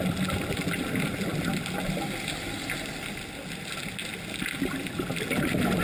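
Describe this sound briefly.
Muffled underwater water noise heard through a camera's waterproof housing.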